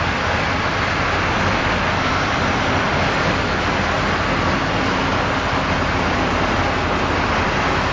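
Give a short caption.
Fendt tractor diesel engines running steadily under field work, mixed with the rush of haymaking machinery.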